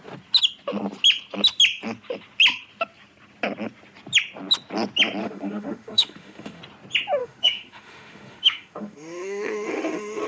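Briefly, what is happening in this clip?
Otters chirping and squeaking: a quick run of short, high calls that sweep downward.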